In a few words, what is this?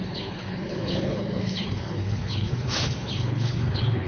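tire mounting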